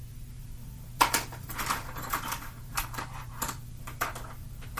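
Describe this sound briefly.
Irregular clicks, knocks and rattles of someone rummaging through coloring supplies in search of a dark blue, over a steady low hum.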